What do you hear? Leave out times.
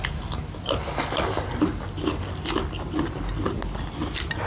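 Close-up eating sounds: spicy instant noodles being slurped and chewed, with wet mouth clicks and a few louder slurps spread through.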